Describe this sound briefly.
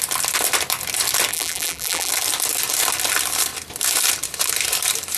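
Clear plastic bag crinkling as hands fold it, press it flat and lift it, a dense run of irregular crackles.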